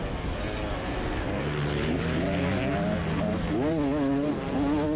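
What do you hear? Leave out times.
2024 KTM SX 250 two-stroke motocross engine revving hard and falling off again and again as the rider works through the gears and corners.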